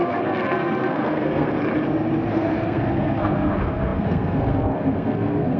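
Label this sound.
race truck engine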